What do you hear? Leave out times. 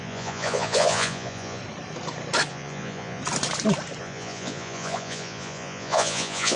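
Water splashing and sloshing in short, irregular bursts.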